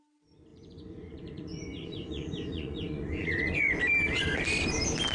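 Outdoor ambience fading in after about a second of silence: small birds singing, first a quick run of five or six falling chirps, then warbling calls, over a steady low rumble that grows louder. A couple of footsteps on gravel come near the end.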